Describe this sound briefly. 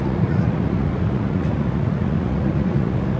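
MARC commuter train standing at the platform with its diesel idling: a steady low drone and rumble, unchanging in level.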